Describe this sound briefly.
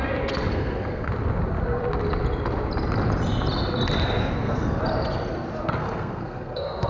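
Echoing indoor volleyball play on a wooden gym floor.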